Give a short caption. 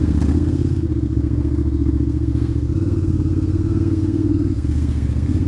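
KTM 950 Adventure's V-twin engine running at low, varying throttle while riding a muddy trail.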